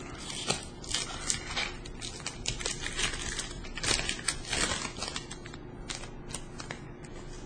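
Foil wrapper of a Pokémon booster pack crinkling and tearing as it is opened by hand, with quick crackles and small clicks; the sounds thin out to a few faint ticks in the last couple of seconds.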